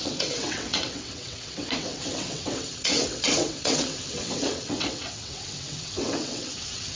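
Spice paste sautéing in oil in an aluminium wok, sizzling steadily while a metal spatula stirs it, scraping and clicking against the pan several times, most sharply about three seconds in.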